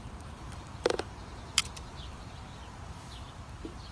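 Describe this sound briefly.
Food being lifted off a charcoal kettle grill's wire grate, with scattered light clicks and a knock of a utensil against the metal.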